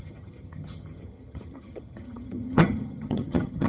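Rear door of a Honda HR-V being swung shut on a plywood bed platform: a dull thump nearly three seconds in, a few light knocks, then the door closing with a loud thump at the very end.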